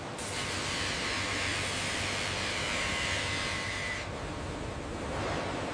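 Handheld power polisher running on a stainless steel panel: a steady hiss with a faint high whine that starts about half a second in and stops about four seconds in, over a low steady factory hum.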